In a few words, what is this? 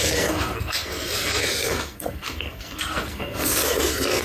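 slurping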